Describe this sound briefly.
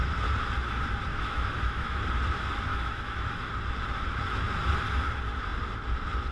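Yamaha TT-R50 mini dirt bike's small single-cylinder four-stroke engine running as the bike rides along, with wind noise on the microphone.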